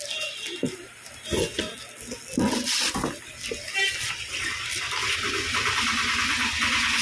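Folded paper coupon slips rustling as hands rummage through a box and draw one out, with a few light knocks, then steadier rustling as the slip is unfolded.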